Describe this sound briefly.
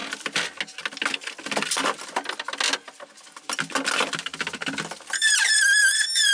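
Scattered clicks and knocks as a drywall sheet is handled and raised on a drywall lift.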